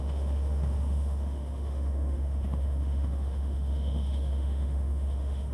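Impala quad roller skate wheels rolling over rough concrete pavement: a steady low rumble with a few faint ticks. The skater describes the right skate as stiff and noisy, a defect.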